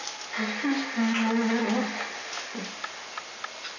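A woman humming softly under her breath: a short rising note, then a longer held one lasting about a second and a half. Faint light clicks are heard around it.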